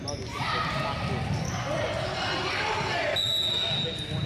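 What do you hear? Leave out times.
A basketball bouncing on a hardwood gym floor during a youth game, amid continual shouting and chatter from players and spectators in the large gym.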